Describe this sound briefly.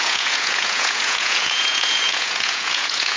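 A large audience applauding steadily, many hands clapping at once.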